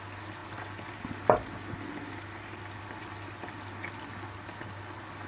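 Minced beef with onions and tomato paste sizzling steadily in a frying pan over lowered heat, with small crackles and one sharp click about one and a half seconds in.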